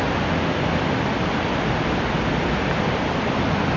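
Steady rushing hum of an underground station platform beside a standing Keisei Skyliner, with no distinct events.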